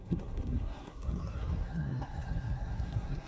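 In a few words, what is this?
electric boat motor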